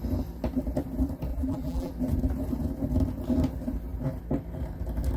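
Power drill/driver running in uneven bursts as it drives a screw through a cabinet hinge into the door's soft wood, its motor tone rising and falling with a few clicks.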